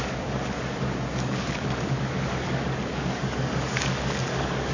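Motorboat's engine running steadily under way, a low drone, with wind buffeting the microphone and water rushing past the hull.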